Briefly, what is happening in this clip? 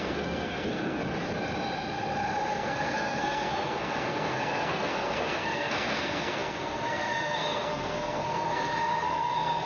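Stockholm metro C6 railcar running through a tunnel, heard from inside the car.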